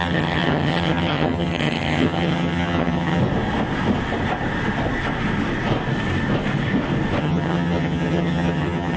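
LMS Black Five steam locomotive 44806 working away with its train, the coaches rolling close past with wheels clicking over the rail joints. The sound is loud and continuous.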